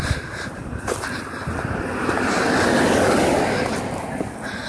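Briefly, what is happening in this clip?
Outdoor ambience while walking along a road: faint scattered footstep ticks.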